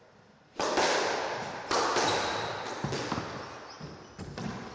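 A squash ball is hit back and forth, with sharp cracks of racket on ball and ball on wall echoing around the enclosed court. Two loud hits come about a second apart in the first two seconds, then several weaker ones.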